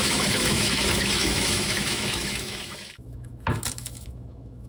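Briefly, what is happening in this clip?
Kitchen tap running steadily into a glass bowl in a stainless-steel sink while wild chives are rinsed by hand.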